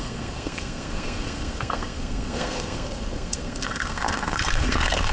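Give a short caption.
A few faint clicks.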